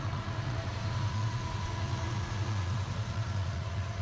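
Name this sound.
car engine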